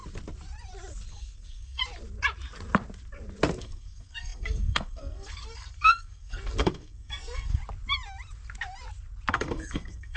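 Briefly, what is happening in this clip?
A dog barking and crying in many short, sharp calls, mixed with knocks, over a steady low rumble.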